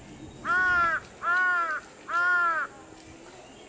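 A crow cawing three times in quick succession, each caw about half a second long and loud.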